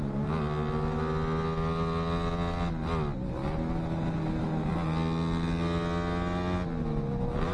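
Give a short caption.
Yamaha Jupiter Z underbone motorcycle's single-cylinder four-stroke engine running under way, its note dropping and climbing back several times as the throttle is eased off and reopened, with a steady rush of wind on the microphone.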